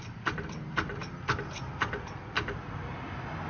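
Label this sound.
floor jack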